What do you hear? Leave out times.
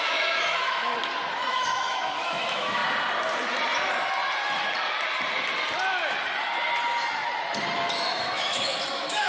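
Basketball bouncing on a hardwood gym floor during play, with many overlapping voices of players and spectators carrying through the large gym.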